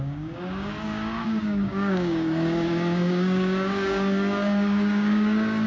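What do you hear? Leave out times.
Off-road race 4x4's engine revving up hard under load as it drives through mud.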